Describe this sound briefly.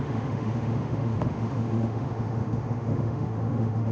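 Steady low engine drone and road noise heard from inside the cabin of a moving vehicle.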